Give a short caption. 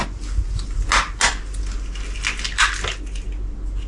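Eggs being cracked against the rim of a bowl, scattered sharp taps and shell cracks.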